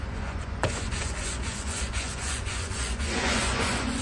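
An applicator pad rubbing oil stain across a bare Japanese elm board in repeated strokes, a steady scrubbing sound. There is a single sharp click just under a second in.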